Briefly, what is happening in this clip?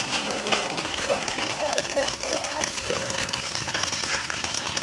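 Massed fire from many paintball markers across the field: a dense, unbroken crackle of shots with no let-up.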